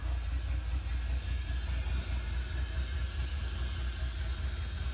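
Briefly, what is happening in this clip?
Rock buggy's engine running under way, with a strong low engine note.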